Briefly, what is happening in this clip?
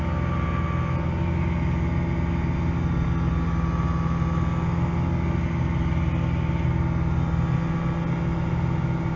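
Challenger I ultralight's two-stroke engine running steadily in flight.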